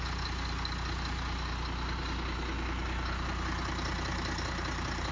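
Scania 124L truck's straight-six diesel engine idling steadily, heard close to the chassis.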